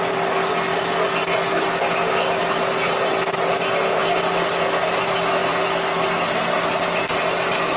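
Thin stream of tap water running steadily into a ceramic bathroom sink, with a few sharp ticks. The loudest tick comes near the end.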